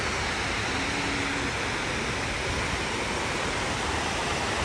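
Steady rushing of water cascading down the walls of the 9/11 Memorial reflecting pool into its basin.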